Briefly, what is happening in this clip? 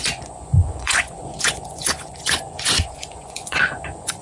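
Stiff store-bought rainbow slime being peeled out of its plastic tub and squeezed by hand.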